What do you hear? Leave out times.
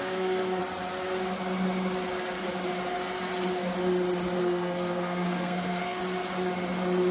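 DeWalt orbital sander running steadily while sanding a band saw's grooved metal table top: a steady motor hum with a thin high whine above it.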